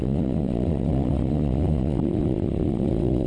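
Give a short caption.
Dirt bike engine running hard under load, heard from a helmet-mounted camera, its pitch rising and falling as the rider accelerates and shifts gears.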